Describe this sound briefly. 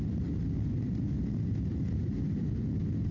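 Steady low rumble of engine and airflow noise inside the cabin of a Boeing 777 climbing out just after takeoff, with a faint steady high tone above it.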